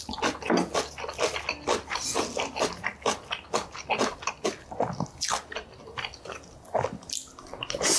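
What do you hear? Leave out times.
Close-miked mouth sounds of a man chewing beef short-rib meat and rice: a dense, irregular run of wet smacks and clicks.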